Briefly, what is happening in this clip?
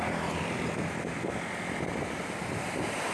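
Small waves breaking and washing up on a sandy beach, with wind buffeting the microphone.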